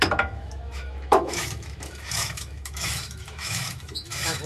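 Metal knocks and scraping from a heavy tipper's hydraulic jack cylinder being worked into its mounting bracket: two sharp knocks, then a run of rasping scrapes about every two-thirds of a second.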